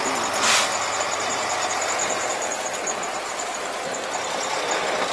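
Diesel engine of a semi-truck tractor running at low speed, heard from inside the cab as the truck creeps forward over snow. There is a short hiss about a second in.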